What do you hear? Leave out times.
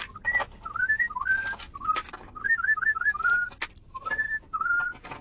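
A man whistling a tune in short gliding notes, with scattered sharp clicks and taps of tools and screws on the drive's metal casing while its hex screws are undone.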